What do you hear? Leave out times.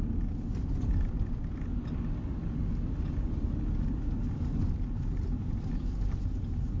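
Engine and road noise of a moving vehicle heard from inside its cab: a steady low rumble, with a few faint knocks.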